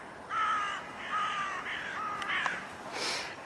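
A crow cawing three times, a little under a second apart, with harsh, rasping calls. A short rush of noise follows about three seconds in.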